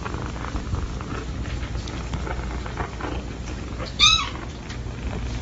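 Five-week-old kittens purring steadily, with faint rustling on the blanket. About two-thirds of the way through, one kitten gives a single short, high-pitched mew, the loudest sound.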